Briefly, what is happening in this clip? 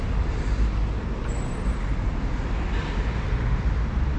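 Steady road traffic noise, with a heavy low rumble.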